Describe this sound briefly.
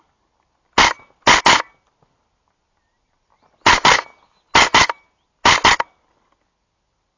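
Airsoft rifle firing sharp single shots, heard close up.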